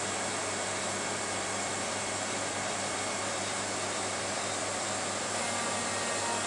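NORTE VS 500 Speed vertical machining center running: a steady mechanical hum and whir from its auxiliary units, with a faint higher tone coming in briefly near the end.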